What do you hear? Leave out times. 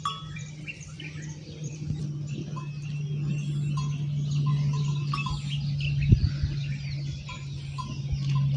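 Many small birds chirping and calling.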